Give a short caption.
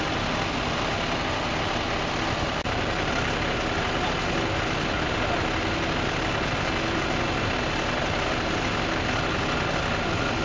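Heavy truck's diesel engine running steadily.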